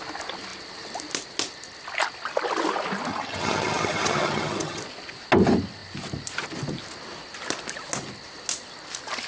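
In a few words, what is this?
water waves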